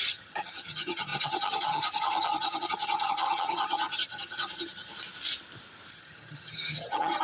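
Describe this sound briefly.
Pencil shading on paper.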